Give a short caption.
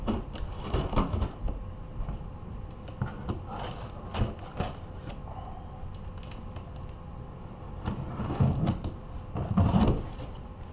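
A cardboard shipping box being opened by hand: a knife cutting through the packing tape and the flaps being pulled open, with irregular scraping, rustling and knocks.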